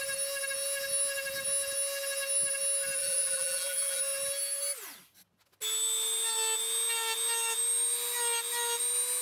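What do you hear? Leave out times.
High-speed rotary tool with a flame-shaped burr carving scallops into a wooden spoon blank: a steady high whine with a row of overtones.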